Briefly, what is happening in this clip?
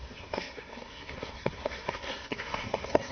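Hoofbeats of a ridden horse on dry, sandy ground.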